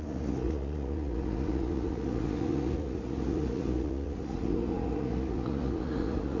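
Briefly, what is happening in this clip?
Honda Hornet 600 motorcycle's inline-four engine running at low, fairly steady revs as the bike rolls along slowly.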